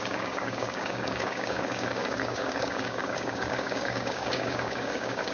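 A pot of curry chicken feet in thick curry sauce bubbling steadily at a boil, a continuous soft crackle and plop of bubbles.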